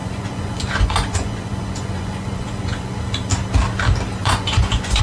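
Clicks of a computer keyboard and mouse: two or three near a second in, then a quicker run of clicks in the last two seconds, over a faint steady hum.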